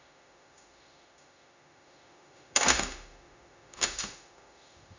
Sound effects > Objects / House appliances
PORTA - DOOR - FORTE - HARD - HINGE - DOBRADICA - CHAVE - KEY - TRINCO - BATIDA - HIT - IMPACT - 1
porta - door - forte - hard - hinge - dobradiça - chave - key - trinco - batida - hit - impact
lock, door, close